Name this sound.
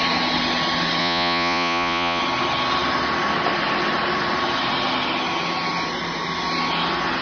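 vacuum cleaner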